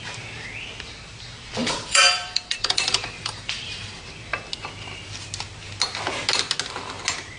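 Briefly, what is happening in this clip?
Metal clinks from drum brake hardware and hand tools being handled while the shoes' hold-down springs and cups are fitted.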